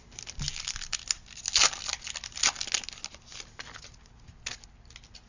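Foil wrapper of a Prizm Draft Picks football card pack crinkling and tearing as it is ripped open, loudest about two seconds in, then thinning to a few lighter crinkles.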